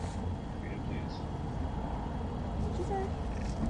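Steady low rumble of outdoor parking-lot ambience, with a few faint, short bits of distant voices.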